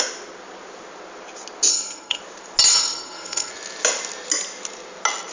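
Metal spoon clinking and scraping against a dish as thick béchamel sauce is spooned and spread, about nine separate clinks, some ringing briefly, the loudest just before the middle.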